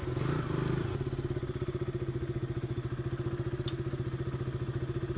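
Motorcycle engine running at low, steady revs with an even pulsing beat while the bike rolls slowly along a dirt track; the pitch shifts briefly in the first second, then holds.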